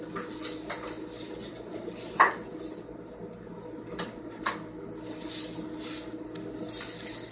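Paper drape rustling in bursts as it is handled and tucked in, with a few sharp clicks, the loudest about two seconds in.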